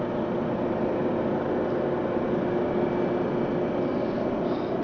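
KAMAZ 54901 truck's diesel engine idling steadily and evenly, a smooth, quiet run with a constant hum.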